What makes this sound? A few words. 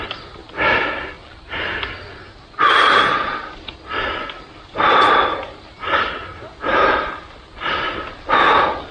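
breathing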